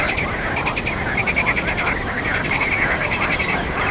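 A chorus of frogs calling in fast pulsed trains, steady throughout. A single sharp click comes right at the start.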